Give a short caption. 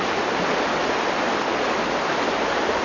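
Mountain river rushing past the boulder: a steady, even rush of flowing water that does not let up.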